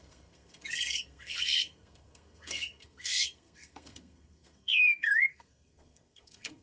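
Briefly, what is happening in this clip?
Caged kasu-kasu songbird calling in a lively bout.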